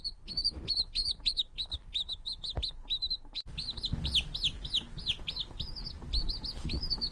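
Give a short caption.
Quail chick peeping.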